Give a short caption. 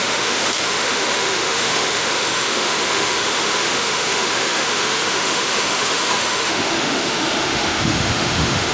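Steady rushing of a small waterfall and stream pouring over rocks.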